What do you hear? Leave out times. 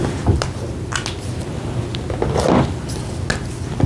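Felt-tip marker scratching on paper in quick back-and-forth strokes while colouring in, faint throughout.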